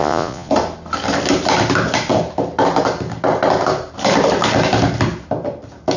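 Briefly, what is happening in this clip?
Plastic sport-stacking cups clattering and knocking rapidly as they are stacked up and down in a timed stacking run.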